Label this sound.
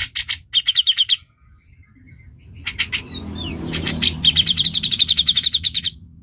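bulbul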